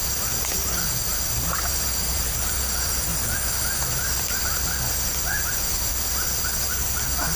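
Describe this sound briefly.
A steady, high-pitched insect chorus, with runs of quick, short chirps now and then and a few sharp clicks.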